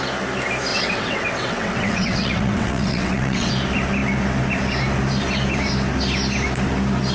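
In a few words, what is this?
birds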